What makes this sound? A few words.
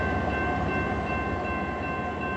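train horn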